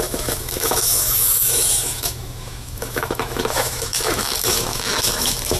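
Clear plastic shrink wrap being torn and peeled off a cardboard box, crinkling and crackling in many short rips, with a brief lull midway.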